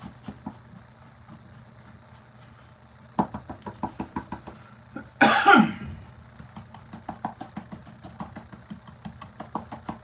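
A paintbrush dabbed quickly against a papier-mâché sculpture, stippling on paint in soft taps several a second from about a third of the way in. A short loud cough about halfway through, over a steady low hum.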